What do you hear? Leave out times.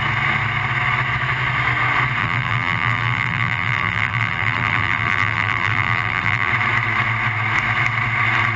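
MikroKopter QuadroKopter XL quadcopter's electric motors and propellers buzzing steadily in flight, heard from the GoPro mounted on the craft.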